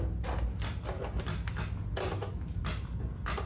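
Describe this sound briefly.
Long-handled socket wrench working a 17 mm oil drain plug loose.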